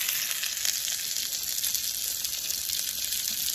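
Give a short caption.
Oil sizzling in a cast-iron skillet as sausages fry on a camp stove.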